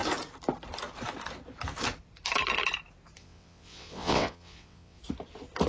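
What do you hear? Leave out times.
Paper and cardstock rustling and sliding as paper craft pieces are handled on a table, with a few sharp taps in between.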